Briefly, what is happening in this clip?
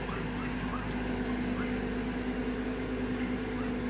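Genie GTH telehandler's diesel engine running steadily at raised revs as the machine drives.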